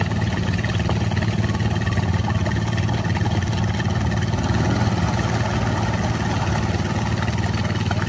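Snorkeled ATV engine held at steady high revs as the machine ploughs nose-deep through a mud hole, its tyres spinning in thick mud.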